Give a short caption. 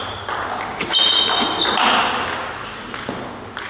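Table tennis rally: the ball clicks off rackets and table in a quick run of hits, several with a short ringing ping.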